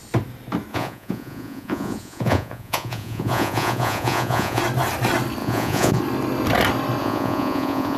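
Epson WorkForce WF-2860 inkjet printer powering up and running its start-up cycle: a few scattered clicks, then its motors and print-head carriage running with a steady mechanical hum, broken by a sharp click a little past halfway.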